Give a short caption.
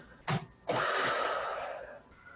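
A woman breathing hard through an overhead triceps extension.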